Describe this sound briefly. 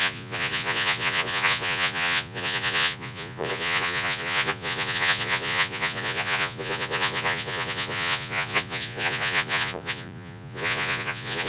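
Fine-point Sharpie marker scratching across card stock as a note is handwritten, in many quick short strokes.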